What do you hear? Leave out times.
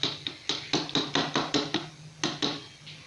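A wire whisk tapped repeatedly against the rim of a plastic mixing bowl, knocking cake batter off it.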